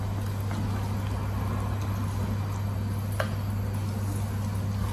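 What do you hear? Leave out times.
Thick tomato sauce with chicken and peppers simmering in a karahi while a wooden spatula stirs it, with a few light knocks of the spatula against the pan. A steady low hum runs underneath.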